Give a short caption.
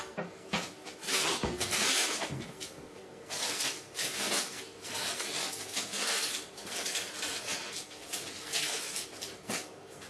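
A pan of carp-bait boilies boiling hard in water, giving an irregular bubbling and spitting over a faint steady hum.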